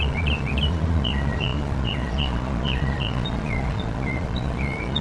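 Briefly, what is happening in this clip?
Small birds chirping.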